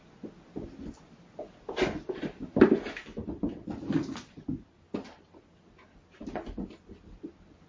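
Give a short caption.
Kittens at play, chasing and pouncing.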